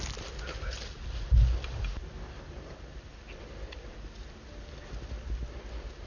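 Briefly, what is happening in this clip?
A compound bow shot.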